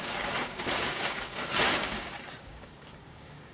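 A gift bag rustling as a hand rummages in it and pulls out clothes pegs, loudest about two seconds in and then dying away.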